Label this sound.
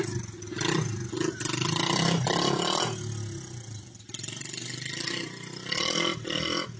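mini bike engine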